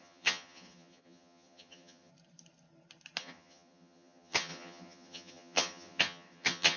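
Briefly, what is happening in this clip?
Wood fire crackling in a stove: irregular sharp snaps at uneven intervals, some much louder than others, over a steady low hum.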